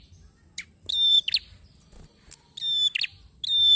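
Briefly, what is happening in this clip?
A caged prenjak, a small rufous-headed tailorbird-type songbird, calling persistently: loud, sharp notes that each sweep steeply down in pitch, given in quick pairs and triplets with short pauses between, over and over.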